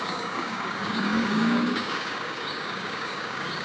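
Off-road 4x4 vehicle engine running, its note rising as it revs up about a second in, then easing off.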